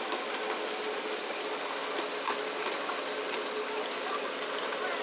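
Steady hiss of water spray and sea wash along the hull of a pole-and-line tuna boat, over a faint steady hum. Scattered light clicks run through it, with one sharp knock about two seconds in.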